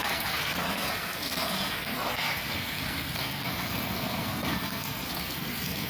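Steady downpour of rain falling on wet pavement and puddles.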